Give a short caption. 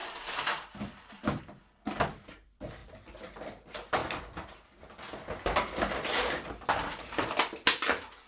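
Someone rummaging for a computer case fan: irregular rustling and handling of objects, with a few sharp knocks and clicks.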